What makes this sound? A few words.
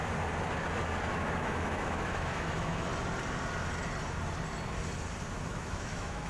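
road traffic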